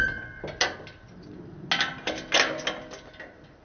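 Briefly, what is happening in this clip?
Irregular knocks, clanks and rattles of metal gear being handled, some with short ringing clinks, in clusters with brief pauses between them.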